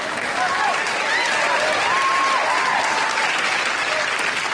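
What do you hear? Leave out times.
Audience applauding and laughing after a punchline.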